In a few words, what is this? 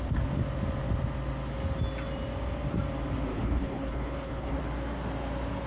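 excavator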